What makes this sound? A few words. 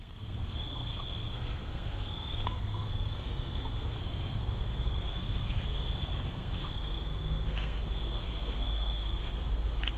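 insects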